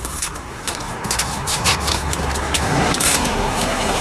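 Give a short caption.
Trowel clinks and scrapes against brick and fresh mortar as a brick is set into a patch in a block foundation.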